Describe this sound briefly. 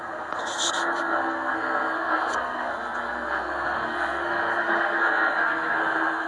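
Drone of the Battle of Britain Memorial Flight's piston-engined aircraft (a Lancaster, a Spitfire and two Hurricanes) passing over.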